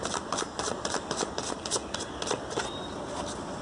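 A deck of tarot cards being shuffled by hand: quick clicking flicks of the cards against each other, thinning out in the last second or so.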